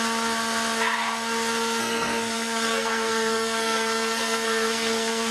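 A small motor running flat out at a steady high pitch, with a few faint short squeals heard over it.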